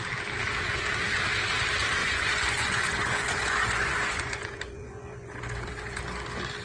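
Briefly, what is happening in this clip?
AHM model of the Illinois Central 382 steam locomotive running on the layout's track: a faint whir of its motor and wheels on the rails.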